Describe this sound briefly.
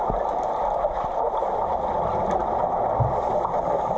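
Underwater sound picked up by a submerged camera in a swimming pool: a steady, muffled rush of water, broken by occasional short low thumps as finned players churn and kick through the water.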